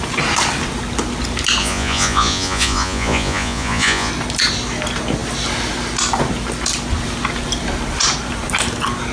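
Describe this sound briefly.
Chewing of sugar-coated sour candy straws: quiet mouth sounds with irregular sharp clicks and smacks.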